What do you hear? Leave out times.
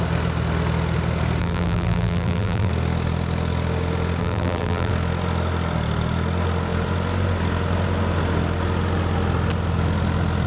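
Tractor diesel engine running steadily as it pulls a rotary tiller through wet paddy mud: a continuous low drone with a slightly wavering whine above it.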